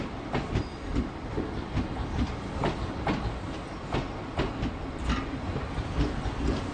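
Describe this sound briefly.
Unpowered Odakyu 5000-series electric train cars rolling past at slow speed, hauled on a delivery run, their wheels clacking rhythmically over rail joints.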